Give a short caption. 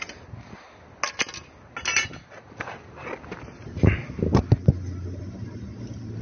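Steel hand tools and a worn steel mower blade being handled and knocked together on concrete: a scattering of sharp metal clanks and clinks.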